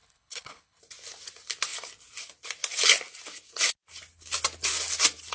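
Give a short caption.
A handmade paper candy-bar wrapper being torn open and crinkled by hand, in short, irregular bursts of ripping and rustling with brief pauses between them.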